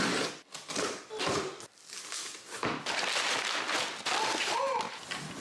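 A cardboard box being cut open and crumpled brown kraft packing paper pulled out of it, crinkling and rustling in several loud bursts.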